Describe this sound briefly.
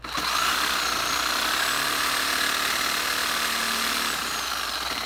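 Reciprocating saw cutting through a metal motorcycle rear fender strut.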